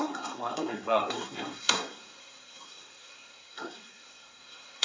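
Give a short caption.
Metal slotted spatula stirring and scraping chicken and masala around a metal pot, with sharp clicks as it knocks the pot's sides, over a faint frying sizzle.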